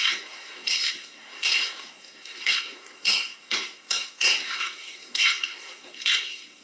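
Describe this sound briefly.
Metal spoon clinking and scraping in a glass bowl as sauce goes into a chopped salad and is stirred through it.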